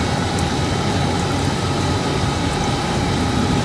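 Steady hum and water noise of aquarium pumps and filtration, with a few faint steady whines above it.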